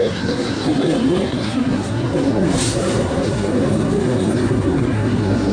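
Birds cooing in low, rounded, repeated calls, with a few faint higher chirps.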